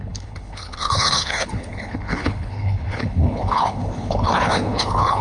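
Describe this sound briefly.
Thick freezer frost being bitten and chewed.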